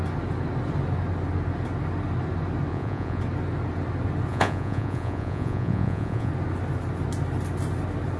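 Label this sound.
street traffic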